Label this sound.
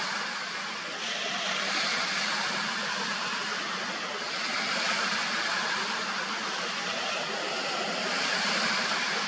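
waves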